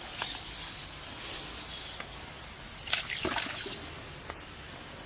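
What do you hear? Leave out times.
Outdoor rural ambience: birds calling with many short high chirps and a few rising-and-falling notes, over a steady background hiss.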